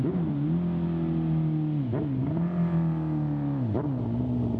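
Suzuki Hayabusa's inline-four engine breathing through a Toce S-Series aftermarket exhaust canister, running hard as the bike rides toward the camera. The engine note drops sharply and comes back three times, about two seconds apart.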